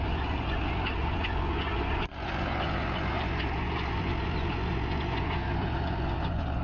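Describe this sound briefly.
Mahindra 415 DI tractor's diesel engine running steadily under load at about 1500 RPM in low first gear, driving a rotavator.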